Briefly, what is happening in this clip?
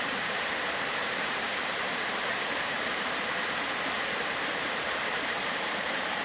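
Water of a rocky stream cascading over and between boulders: a steady rushing sound.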